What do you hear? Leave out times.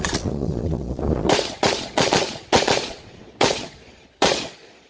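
Rapid gunshots, about fifteen in all, fired in quick strings of two to four with short pauses between.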